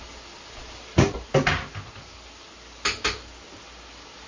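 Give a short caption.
A spoon knocking and scraping against a metal pot as fish are stirred into a curry, in scattered clatters with gaps between, over a faint steady background hiss.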